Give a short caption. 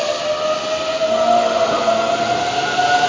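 Keihan 7000-series electric train moving off and passing close by. Its traction motor whine climbs in pitch as it gathers speed, growing louder, with the wheels clicking over rail joints as the cars go by.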